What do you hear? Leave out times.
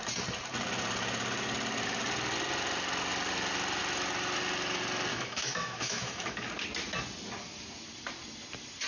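Pfaff long-arm industrial sewing machine stitching heavy orange webbing.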